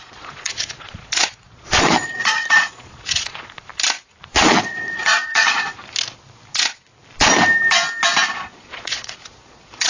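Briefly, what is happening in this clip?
Benelli M1 Super 90 semi-automatic 12-gauge shotgun firing a fast string of eight shots, two on each of four steel targets.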